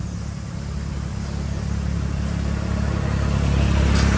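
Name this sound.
vehicle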